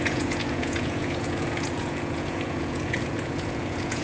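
Spoon spreading green chutney over a paratha: faint, scattered small wet clicks and soft scraping, over a faint steady hum.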